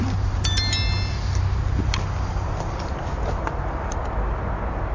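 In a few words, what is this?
zipper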